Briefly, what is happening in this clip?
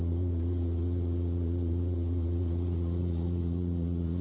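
Steady low drone of a De Havilland Dash 8 Q400's turboprop engines and six-blade propellers, heard inside the cabin beside the propeller.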